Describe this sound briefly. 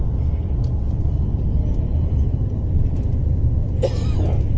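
Steady low road and engine rumble heard from inside a moving vehicle.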